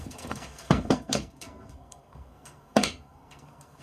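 Handling noises as a portable light is picked up and switched on: a few clicks and knocks, the loudest one about three seconds in.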